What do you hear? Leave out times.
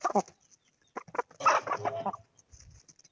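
Chickens clucking in scattered short bursts while they feed on grain, with a few sharp clicks among the calls.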